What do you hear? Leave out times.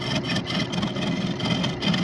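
Wood lathe motor running with a steady hum as a walnut crotch bowl blank spins.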